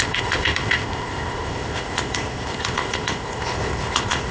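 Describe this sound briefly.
Sharp plastic clicks and taps from a folding drone remote controller being handled, its antennas swung up and clicking into place, in a few quick clusters.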